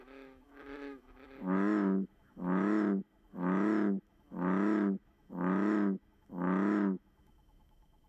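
American bullfrog calling: a series of low, drawn-out croaks about one a second, two softer higher ones first, then six loud ones that stop about three-quarters of the way through. Faint chirping of western toads can be heard in the background once the bullfrog falls quiet.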